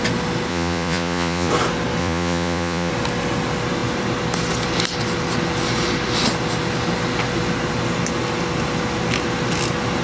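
Stryker SR-655 CB radio's receiver hissing steady static through its speaker, with a faint steady hum under it and occasional light clicks as the channel knob is handled.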